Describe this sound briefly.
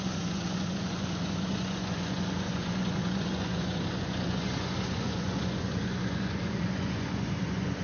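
Massey Ferguson tractor engine running at a steady speed to drive an automatic thresher, its hum holding one even pitch.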